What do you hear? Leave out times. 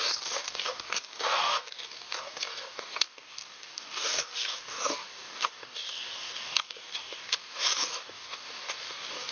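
Close-up chewing and lip-smacking of someone eating a soft, half-cooked duck-egg omelette: irregular wet smacks and clicks over a steady background hiss.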